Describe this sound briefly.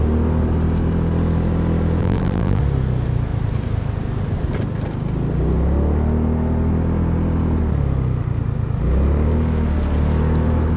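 A vehicle's engine running while driving. Its pitch climbs and levels off several times as it speeds up and eases off.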